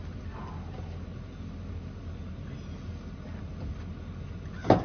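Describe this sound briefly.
Split firewood pieces knocking against each other as they are handled at a loaded trailer.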